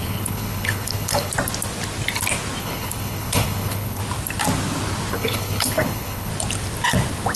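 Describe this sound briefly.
Water dripping from a papermaking screen frame lifted out of a tub of egg-carton pulp slurry.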